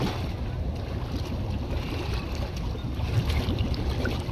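Koi crowding and thrashing at the surface of a pond, splashing and slurping water in irregular small splashes, over a steady low rumble.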